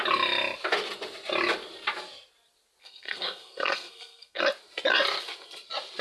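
A pig grunting: a string of short calls with a pause about halfway through, the later ones sharper and louder.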